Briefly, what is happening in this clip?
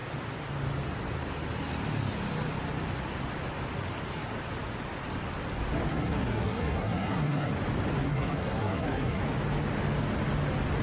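Heavy rain pouring steadily onto wet pavement, with a low hum of road traffic underneath.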